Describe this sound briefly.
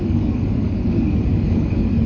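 Steady low rumble of engine and airflow noise inside the cabin of an Airbus A380 on its descent.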